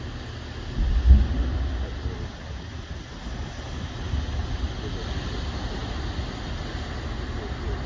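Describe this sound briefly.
Steady low rumble of large fuel-fed flames burning on an aircraft fire-training mock-up.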